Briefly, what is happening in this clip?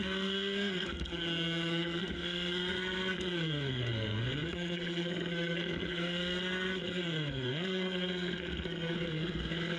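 Racing motorcycle engine heard from onboard.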